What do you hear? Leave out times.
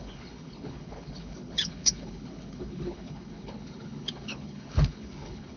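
Lovebirds and budgerigars giving short, sharp, high chirps and squeaks every so often, seven or so in all, over a low steady rumble.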